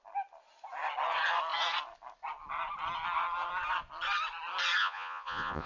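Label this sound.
goose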